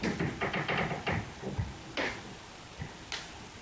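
Irregular sharp knocks and clicks: a quick run of about eight in the first second and a half, a louder single knock about two seconds in, and one more near the end.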